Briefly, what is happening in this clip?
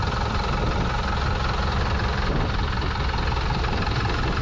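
A 2019 Hino 300-916 truck's four-cylinder turbodiesel engine idling steadily at an even speed, heard close up at the open engine bay.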